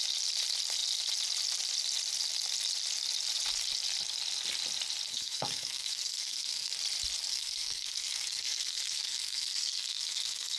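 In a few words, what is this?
frying steak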